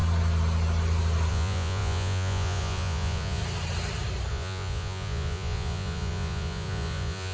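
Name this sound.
truck engine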